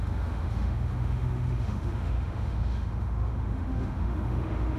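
Classic first-generation Ford Mustang fastback's engine running low and steady as the car drives slowly past.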